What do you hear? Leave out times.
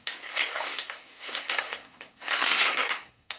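Brown paper bag crinkling and rustling in irregular bursts, broken by a few short pauses, as a cat wrestles with it and crawls inside it.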